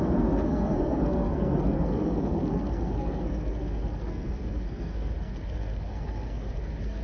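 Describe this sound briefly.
Boeing 787 jet engines running as the airliner rolls along a snow runway.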